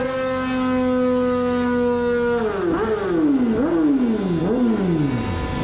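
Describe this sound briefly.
2020 Yamaha R6's inline-four revving hard on a chassis dyno through a homemade, modified stock exhaust.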